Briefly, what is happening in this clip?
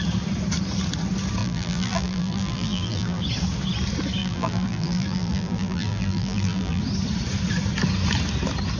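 Outdoor ambience.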